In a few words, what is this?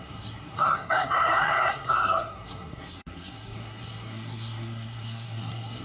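rooster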